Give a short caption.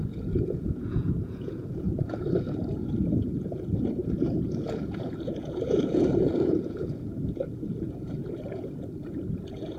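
Seawater lapping and sloshing against shoreline rocks, a faint, irregular wash with a few brief louder peaks.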